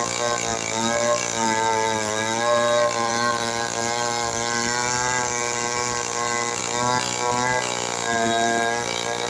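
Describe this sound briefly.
Stihl 070 two-stroke chainsaw running under load, ripping lengthwise along a waru (sea hibiscus) log.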